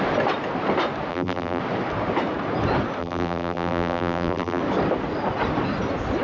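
Sóller tram running along its track: a steady rumble from the car with irregular sharp clacks from the wheels on the rails.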